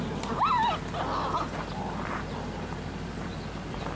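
A single short, wavering animal cry just under a second in, over a faint steady outdoor background.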